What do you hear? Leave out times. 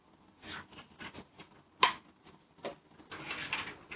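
Handling noises: scattered clicks, taps and rustles as small items are put back into a cabinet and the recording phone is moved.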